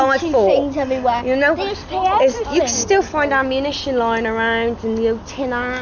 Efford Walk One: About childhood in the fort - About childhood in the fort
Plymouth, UK, 14 September